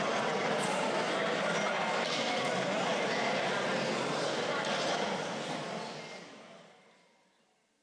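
Indistinct murmur of many people talking at once, with a few faint knocks, fading away to silence over the last two seconds.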